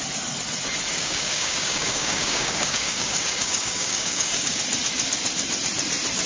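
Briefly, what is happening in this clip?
Turbine helicopter running on the helipad: a steady loud rush of rotor and engine noise with a thin, high, steady turbine whine.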